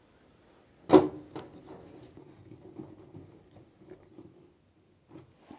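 Phillips screwdriver driving a screw into the sheet-metal back panel of a washing machine: one sharp click about a second in, then a run of faint small ticks and scrapes.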